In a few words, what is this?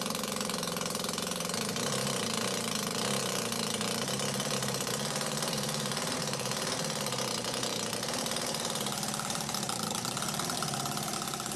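model engine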